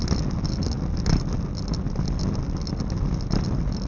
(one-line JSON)
{"title": "Nelson St, Vancouver, BC, Canada - USA Luggage Bag Drag #13 (Night)", "date": "2019-10-04 17:47:00", "description": "Recorded as part of the 'Put The Needle On The Record' project by Laurence Colbert in 2019.", "latitude": "49.28", "longitude": "-123.12", "altitude": "32", "timezone": "America/Vancouver"}